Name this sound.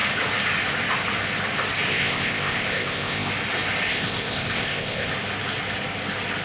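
noise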